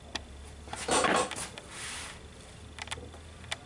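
Light handling clatter of a white plastic side panel being positioned against a scale RC truck's chassis: a small tap, a louder knock and rattle about a second in, a brief scrape, then a few small clicks.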